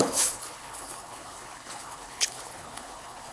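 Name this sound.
room noise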